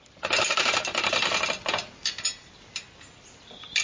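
Steel chain of a swing-arm campfire grill rattling as the grill is lowered: a quick run of metal clinks lasting about a second and a half, then a few single clinks.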